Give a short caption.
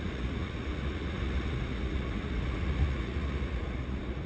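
Wind rushing over the camera's microphone in paraglider flight.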